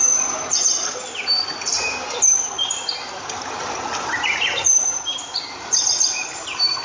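A chorus of bird calls: many short, high whistles and chirps, several gliding down in pitch, over a steady hiss.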